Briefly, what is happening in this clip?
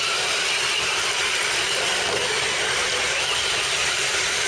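Electric motors and gear drivetrains of RC scale crawler trucks whining as they drive through mud, the pitch wavering up and down with the throttle.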